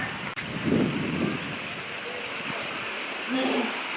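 Steady rush of water pouring from a rock outlet into a pond, broken by an abrupt cut about half a second in, with faint voices of people in the background around a second in and near the end.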